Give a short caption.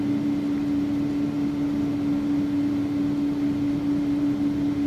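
Steady cabin drone inside a jet airliner: one unchanging hum-tone over an even rushing hiss from the engines and cabin air system.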